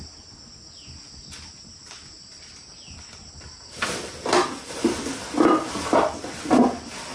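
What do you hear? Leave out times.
Crickets or other insects chirring steadily, with a few faint clicks.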